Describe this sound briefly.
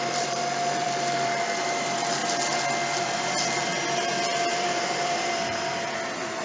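Tineco PURE ONE S11 cordless stick vacuum running steadily on carpet, a constant motor whine over airflow noise. Scattered ticks and crackles come from chili flakes being sucked up along the baseboard.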